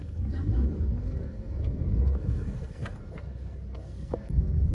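Low, steady rumble of a car's engine and road noise heard inside the cabin, with a few faint clicks. About a second before the end, a louder low rumble sets in.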